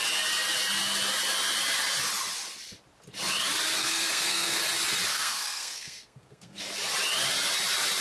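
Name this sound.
cordless drill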